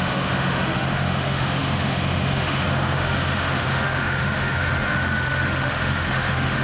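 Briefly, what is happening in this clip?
Helicopter running on the ground just after landing: steady turbine and rotor noise with a high whine that slowly falls in pitch.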